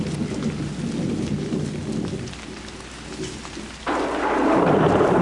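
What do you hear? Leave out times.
Thunderstorm: a low rumble of thunder with rain.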